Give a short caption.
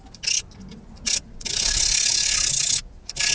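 Hand file scraping back and forth across flat steel bar stock clamped in a vise.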